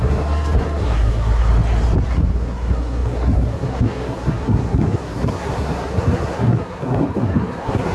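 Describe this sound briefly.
Wind buffeting the microphone on the open top deck of a moving bus, over the bus's low rumble.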